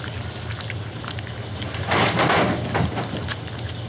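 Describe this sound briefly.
German shepherd puppies eating soft food from a metal pan on newspaper.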